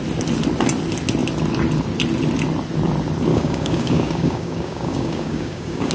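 Domestic cat purring steadily, with light scattered clicks over it.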